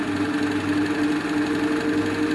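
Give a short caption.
Elna Lotus SP sewing machine running steadily as it stitches the narrow side bar of a buttonhole, with the motor's hum and the regular clatter of the needle mechanism.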